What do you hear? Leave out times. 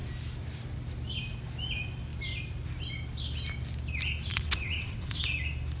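Birds chirping in short, repeated calls over a steady low hum.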